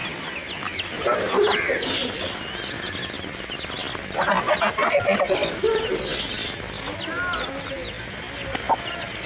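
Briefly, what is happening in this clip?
Chickens clucking on and off in short calls.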